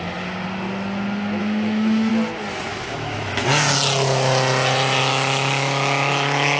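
A small race car's engine at high revs on a hill climb. It approaches with a rising engine note, breaks off briefly about two seconds in, then passes close by at full throttle, loudest about three and a half seconds in, and pulls away up the road with a steady note.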